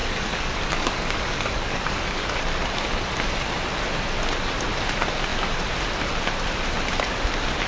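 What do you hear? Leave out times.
Steady rain falling: a dense, even hiss with many small drop ticks.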